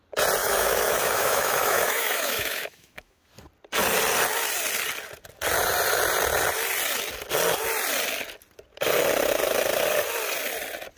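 Handheld mini chainsaw cutting through a tree branch in four runs of about one and a half to three seconds each, with short pauses between.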